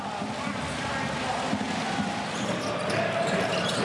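Game sound from a basketball arena: a ball bouncing on the court over a steady background of crowd voices.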